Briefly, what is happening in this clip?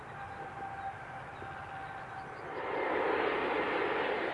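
Airliner engines passing by.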